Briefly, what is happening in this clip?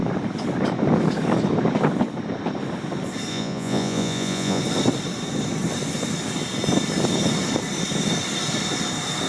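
Passenger train running at speed, heard from an open window of a Mk3 coach: a steady rush of wheel-on-rail noise and air, with a faint high squeal from the wheels over it.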